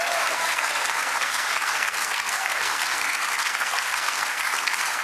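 Studio audience and contestants applauding steadily, with a voice or two calling out over the clapping near the start and again about halfway through.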